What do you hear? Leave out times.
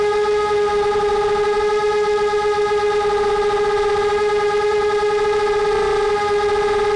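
FPV quadcopter's electric motors and propellers whining loudly at a steady pitch, recorded by its onboard camera.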